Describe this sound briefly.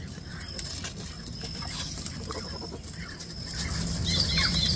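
Guinea pigs rustling and chewing among cut grass leaves in their hutch.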